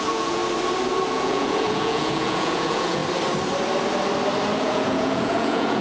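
Keihan 2600 series electric train pulling out, its traction motors whining and rising slowly in pitch as it gathers speed, over wheel and rail noise.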